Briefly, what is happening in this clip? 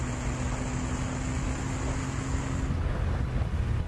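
BMW 330Ci's inline-six engine pulling under load on a track.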